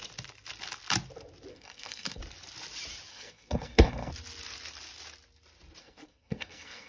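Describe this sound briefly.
Packaging and the rolled diamond painting canvas crinkling and rustling as they are handled and unrolled, with a few sharp knocks.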